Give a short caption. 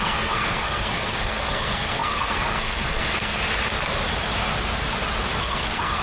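Steady insect buzz.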